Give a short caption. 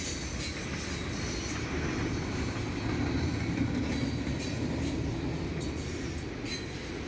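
A long freight train's cars rolling past: a steady low rumble of steel wheels on rail.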